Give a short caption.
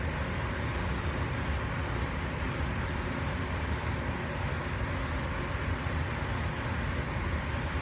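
Steady rush of air while a car is spray-painted in a paint booth: the air spray gun hissing over the booth's airflow, with a low rumble underneath and no breaks.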